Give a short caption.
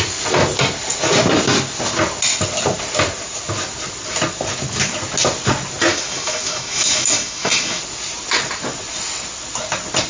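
Clicks and knocks of hands fitting an old IDE hard drive's data and power cables inside a desktop computer case.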